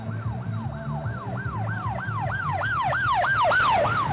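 Scooter anti-theft alarm sounding: a loud siren of rapid rising-and-falling whoops, about three a second, growing louder toward the end.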